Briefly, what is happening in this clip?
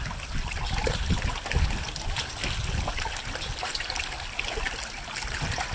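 Small waves lapping and trickling against a boat hull, with wind rumbling on the microphone in uneven gusts.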